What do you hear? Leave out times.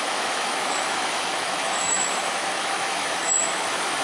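Steady hissing noise of idling heavy vehicles.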